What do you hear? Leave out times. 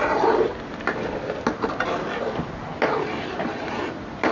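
Scattered sharp clinks and taps of cooking utensils against metal cookware.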